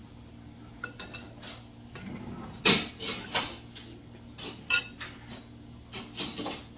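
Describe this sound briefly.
Metal spoon and dishes clinking and scraping on a ceramic plate during a meal.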